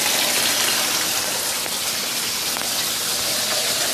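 Water trickling and splattering from PVC inlet pipes into aquaponics grow beds: a steady patter with a few faint ticks in the middle.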